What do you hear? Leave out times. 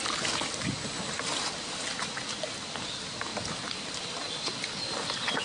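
Goats biting and chewing a tomato held out by hand, heard as scattered short clicks and chewing over a steady outdoor hiss.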